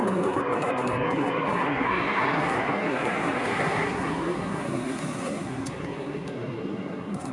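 Jet airliner engine noise, a steady rushing sound that starts suddenly and slowly fades away.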